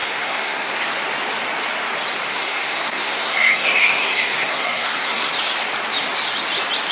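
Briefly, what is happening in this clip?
Nature ambience.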